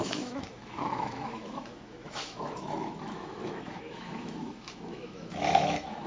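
A dog and two puppies growling playfully while tugging on a rope toy, with a louder burst about five and a half seconds in.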